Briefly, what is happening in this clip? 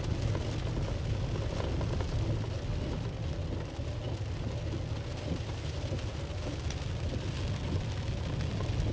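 Car driving through a flooded road in heavy rain: a steady rush of rain and water with a low rumble underneath.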